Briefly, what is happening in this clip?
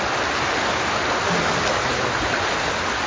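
Muddy canal water rushing steadily out through the culvert beneath a concrete sluice gate.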